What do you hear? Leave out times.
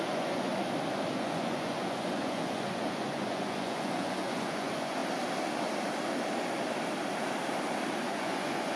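Ocean surf: waves breaking and washing toward shore in a continuous, steady rush.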